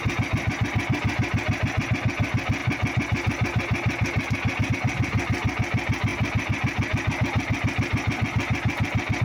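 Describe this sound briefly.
Outrigger boat's small engine running steadily, an even rapid chugging with no change in speed.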